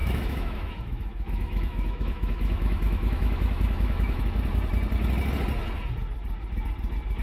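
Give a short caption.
Argo 6x6 amphibious ATV's engine running as it drives, with a dense low throb.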